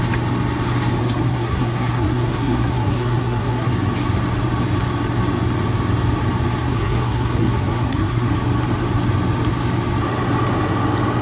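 A steady low hum, with faint scattered ticks and rustles of a paperback picture book's pages being handled and turned.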